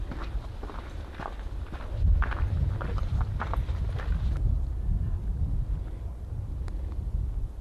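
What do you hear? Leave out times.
Footsteps on a snow-dusted trail of frozen leaves and rocks, a steady run of short scuffs and crunches.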